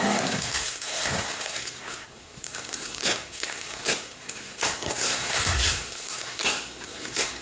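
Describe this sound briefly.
Slime loaded with beads, sequins and glitter being mixed and kneaded by hand, giving an irregular run of crinkling and crackling as the add-ins are pressed, stretched and folded through it.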